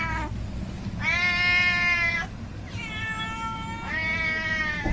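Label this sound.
cat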